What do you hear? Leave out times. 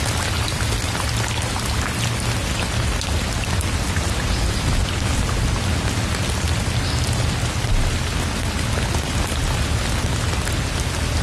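Steady rain ambience with scattered drips and taps.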